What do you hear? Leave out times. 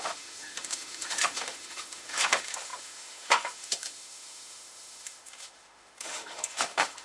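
Irregular clicking, rattling and rustling of a Volkswagen Corrado's engine wiring harness as loose wires, plastic connectors and loom are pulled apart and sorted by hand.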